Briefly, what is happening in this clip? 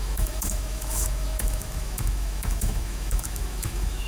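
Typing on a computer keyboard: irregular keystrokes, a few of them sharper and louder than the rest, over a low steady hum.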